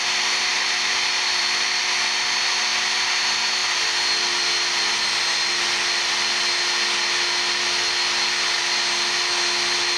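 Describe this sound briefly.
Work Sharp Ken Onion Edition electric belt sharpener running steadily with a high whine, its abrasive belt grinding the steel of a chisel blade held against it.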